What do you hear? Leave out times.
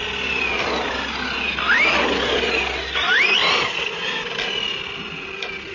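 Maverick Quantum XT Flux brushless RC truck accelerating on asphalt.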